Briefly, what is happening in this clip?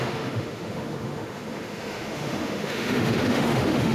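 Small waves breaking and washing up a sandy beach.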